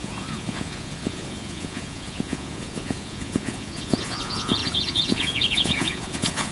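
Dull hoofbeats of a horse trotting on a sand arena surface, a steady run of soft thuds about every half second. A patter of quick high chirps joins briefly in the second half.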